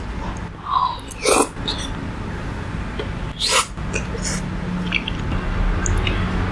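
Close-miked eating: a few sharp crunchy bites and chewing, about two seconds apart, over a steady low rumble that grows louder near the end.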